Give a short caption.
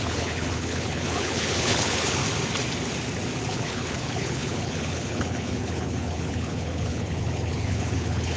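Steady low drone of ship engines from a passenger ship docking with a tugboat, over harbour water.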